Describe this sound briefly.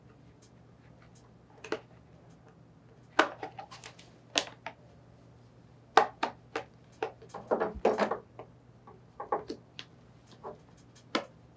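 Irregular light clicks and taps as a clear lens is worked into the slit of a rubber respirator lens gasket.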